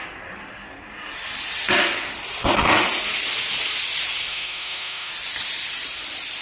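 A steady hiss that starts about a second in and carries on until near the end, with two sharp knocks about two and three seconds in.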